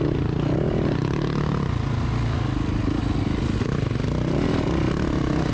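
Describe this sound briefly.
Yamaha YZ450F four-stroke single-cylinder dirt bike engine running hard, its revs rising and falling continuously with throttle and gear changes, heard close up from a helmet-mounted camera.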